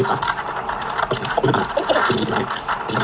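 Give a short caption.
Plastic LEGO Technic pieces being handled and pressed together: a dense, rapid clatter of small clicks and rattles.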